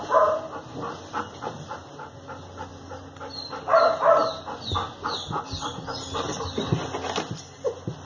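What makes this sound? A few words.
dog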